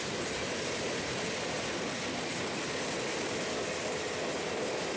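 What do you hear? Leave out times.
Freight train cars, mostly boxcars, rolling past close by: a steady, loud rumble of steel wheels on the rails that holds unbroken throughout.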